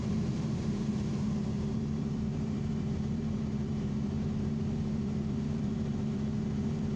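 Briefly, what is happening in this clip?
ElDorado National transit bus running, heard from inside the cabin: a steady engine drone with several low tones under an even rush of road noise.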